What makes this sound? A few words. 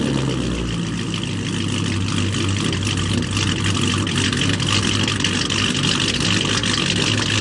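car engine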